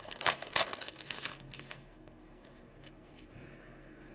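Foil wrapper of a trading-card pack being torn open and crinkled for about two seconds, then faint ticks as the stack of cards is handled.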